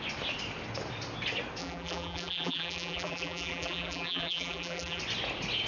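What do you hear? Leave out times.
Small birds chirping in woodland: many short, high calls overlapping continuously, faint overall.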